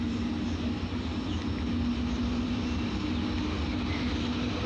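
WAP-7 electric locomotive hauling an express train on its approach: a steady hum over a low rumble, slowly growing louder as it nears.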